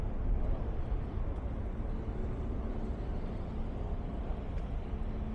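Steady city street traffic: vehicles running past, a continuous low rumble with a faint engine hum.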